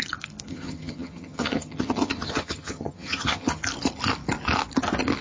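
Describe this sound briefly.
Close-miked crunching and chewing of Bburinkle fried chicken, its crust coated in cheese seasoning, as meat is bitten off a drumstick bone.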